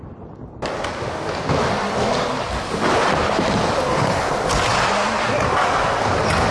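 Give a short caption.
Skateboard wheels rolling in a bowl: a steady rumbling roar with scattered knocks.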